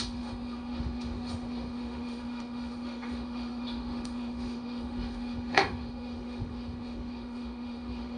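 A steady low electrical hum over a low rumble, with scattered small clicks of food being handled and eaten, and one sharper, louder click about five and a half seconds in.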